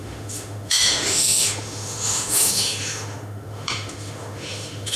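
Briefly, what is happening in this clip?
Drum-kit hits.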